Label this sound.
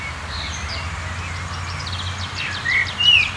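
songbird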